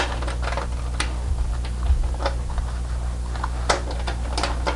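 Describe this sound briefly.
Irregular light clicks and taps of small hardware being handled by hand, over a steady low hum.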